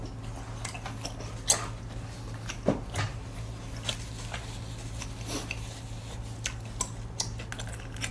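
Close-miked chewing of food, with scattered short mouth clicks and two sharper smacks about one and a half and two and a half seconds in, over a steady low hum.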